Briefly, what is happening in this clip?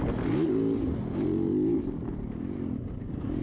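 Yamaha motocross bike's engine revving up and falling back again and again as the throttle opens and closes around a dirt track, heard up close from the rider's chest.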